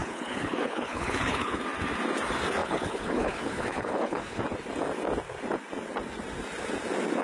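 Wind buffeting the microphone of a fast-moving bus, over steady road and engine noise.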